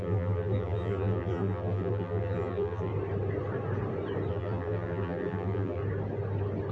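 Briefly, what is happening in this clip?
A steady low mechanical hum, with a hand rustling and stirring dry straw and lumps of dried dung in a cardboard box.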